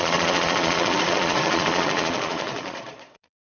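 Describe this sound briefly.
Flying Man sewing machine running at speed, stitching with a rapid, even clatter.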